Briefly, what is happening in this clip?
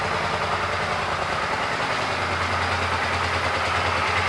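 2009 Suzuki Boulevard M50's 805 cc V-twin engine idling steadily.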